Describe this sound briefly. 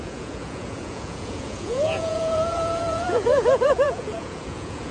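Rushing mountain stream tumbling over rocks, steady throughout.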